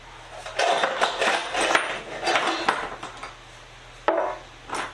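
Small metal chucks rattling and clinking inside a metal tin as it is opened and tipped out onto a workbench, a dense clatter lasting about two seconds, followed by two sharp knocks of metal parts set down.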